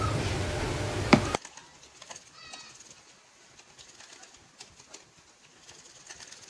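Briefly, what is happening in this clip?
A wire balloon whisk beating softened butter and condensed milk in a ceramic bowl, creaming it for buttercream.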